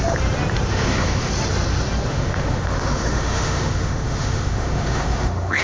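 Wind buffeting the microphone over the low, steady rumble of a fishing boat at sea. Near the end comes a short rising tone.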